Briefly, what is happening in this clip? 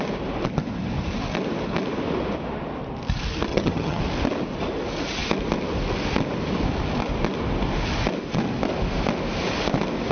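Aerial fireworks display firing continuously: a dense run of bangs and crackles from launching and bursting shells, many in quick succession.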